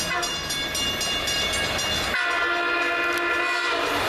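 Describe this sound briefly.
Long Island Rail Road diesel passenger train sounding its air horn in a series of long and short blasts for a grade crossing, with crossing bells ringing steadily.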